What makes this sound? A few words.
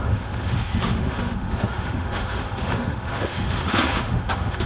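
ice auger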